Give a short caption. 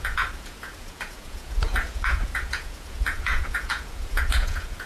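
Table tennis ball ticking off the table and paddles in a rally.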